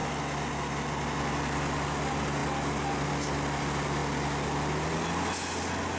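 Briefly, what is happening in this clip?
Compressed air hissing in repeated short bursts as a Volvo truck's air suspension is let down, over the steady hum of its idling diesel engine.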